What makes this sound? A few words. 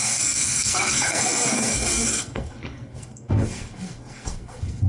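faucet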